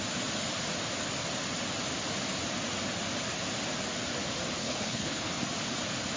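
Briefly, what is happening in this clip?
A full reservoir spilling over a concrete dam's spillway: water pouring through several bays and crashing into the basin below in a loud, steady rush.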